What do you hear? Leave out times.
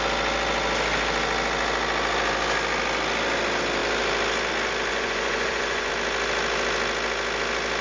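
Truck engine idling steadily.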